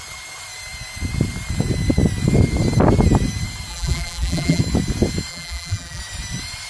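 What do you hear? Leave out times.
Electric drive motors of a radio-controlled Bruder Cat D5 model bulldozer whining steadily, wavering in pitch as it drives, while its tracks and blade crunch and clatter through loose gravel.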